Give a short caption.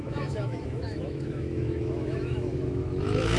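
Engines of 1000cc side-by-side UTVs racing on a dirt track, revving up and falling off as they pass.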